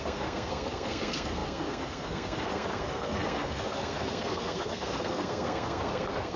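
Wind buffeting the microphone in a steady, loud rumbling rush.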